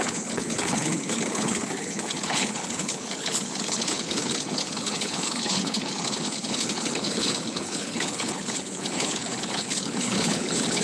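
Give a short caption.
Cadillac Escalade driving off-road across a rough grass field, heard from inside the cabin: steady engine and tyre noise with frequent knocks and rattles over the bumps.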